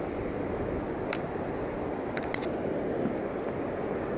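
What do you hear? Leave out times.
Steady rushing noise of water pouring through the dam's outflow, mixed with wind.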